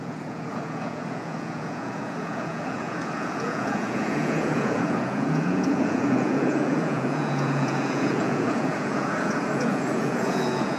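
Modern electric tram approaching and passing close by, a steady rolling rumble of wheels on rails that grows louder and stays loud as the cars go past.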